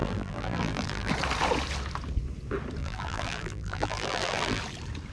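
Water splashing and sloshing right beside a kayak, with many short, irregular splashes, as a hooked fish thrashes at the surface.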